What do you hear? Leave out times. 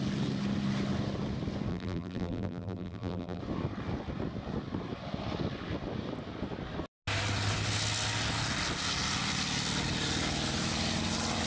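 Single-engine piston warbirds, a P-51 Mustang among them, taking off at full power one after another with a loud, steady propeller-engine drone.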